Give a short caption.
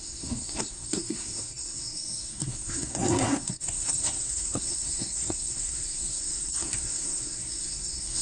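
Insects chirring steadily at a high pitch, with scattered knocks and clicks from a plastic tyre-repair kit case being handled and set down.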